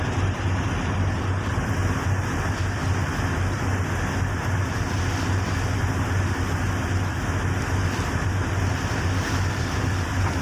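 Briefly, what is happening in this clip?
Boat engine running steadily with a low drone, under a constant rush of wind and water noise.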